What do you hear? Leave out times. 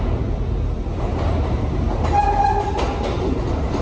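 R62A subway train rumbling into an underground station.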